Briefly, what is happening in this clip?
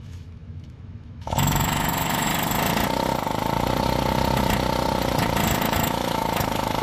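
Pneumatic air hammer (air chisel) hammering at rust-seized exhaust bolts. First come a few sharp single knocks.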